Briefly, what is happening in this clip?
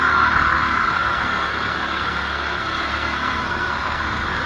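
Racing kart's engine running continuously, its pitch climbing slowly as it accelerates and dropping back several times as it slows for corners.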